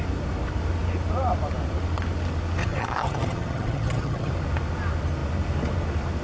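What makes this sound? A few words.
engine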